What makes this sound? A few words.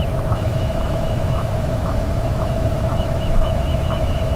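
footsteps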